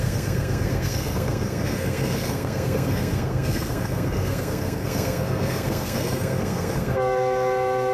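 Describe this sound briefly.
General Electric diesel-electric locomotive running steadily with its train moving on the rails.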